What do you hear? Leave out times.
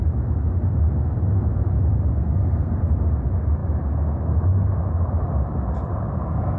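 Road traffic: a steady rumble of cars passing on a multi-lane street.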